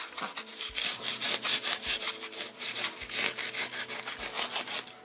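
Kitchen steak knife sawing into a block of green foam with quick back-and-forth strokes; the sawing stops near the end.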